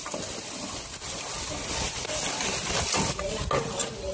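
Whole lobsters sizzling on a barbecue grill, a steady hiss, with one sharp click near the end.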